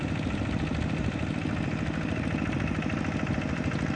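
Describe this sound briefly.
Single-cylinder diesel engine of a two-wheel walking tractor running steadily under load as it drags a levelling board through a flooded rice paddy.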